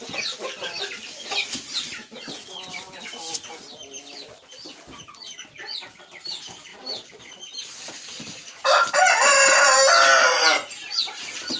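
A rooster crows once, a loud call of about two seconds starting about eight and a half seconds in, with softer clucking and repeated short high chirps around it.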